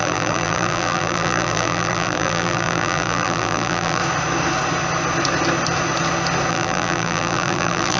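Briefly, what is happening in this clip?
Milling machine spindle running free with an end mill in a spring collet, not cutting: a steady, even hum.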